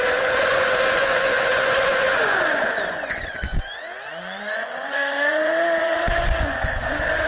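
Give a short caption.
The electric drive motor of an HK Podracer RC hydroplane whines at speed, recorded onboard, with water spray rushing past.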